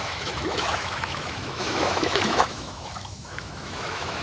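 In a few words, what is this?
waves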